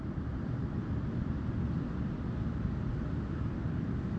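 Steady, rumbling wind noise on the microphone, with no clear events standing out.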